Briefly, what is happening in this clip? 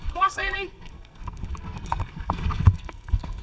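Bicycle jolting along a railway track over sleepers and ballast, making a quick, uneven run of rattling knocks.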